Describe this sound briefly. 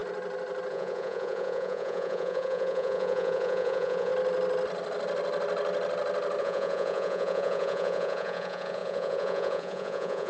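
Bridgeport milling machine's two-flute end mill side-cutting cast iron at about 500 RPM, chattering, with a steady ringing tone.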